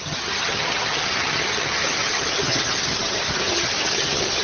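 Steady rush of water from heavy rain and flooding, an even hiss that swells in just after the start and grows louder about two seconds in.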